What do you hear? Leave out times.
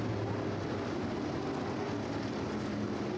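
A field of Road Warrior-class dirt-track race cars running laps under race power, their engines making a steady, loud, continuous din with no break.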